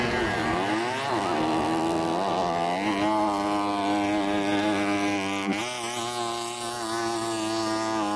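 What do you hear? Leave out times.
50 cc two-stroke racing moped engine being revved hard, its pitch climbing under throttle and dropping sharply again and again through gear changes and corners on a dirt track.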